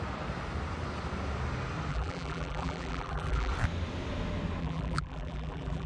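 Steady low rumble of city street traffic, with two short sharp clicks, one about four seconds in and another about a second later.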